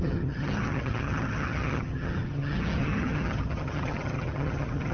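Mountain bike riding fast down a bikepark trail: wind buffeting the helmet-mounted action camera's microphone over the rumble and rattle of the tyres and bike on the rough track.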